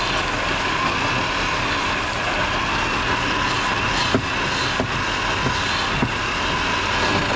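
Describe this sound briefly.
Belt-driven electric wood lathe running steadily while a hand-held turning chisel cuts a spinning wooden charpai leg, with scattered sharp clicks.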